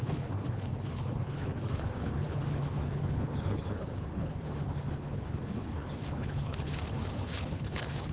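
Outdoor ambience: a steady low rumble with scattered light clicks and a few faint bird chirps.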